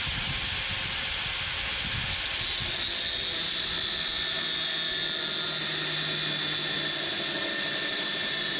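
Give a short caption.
Electric angle grinder cutting a slit into the steel bracket on a Craftsman LT1000 mower deck, running steadily with a high whine as the disc bites the metal.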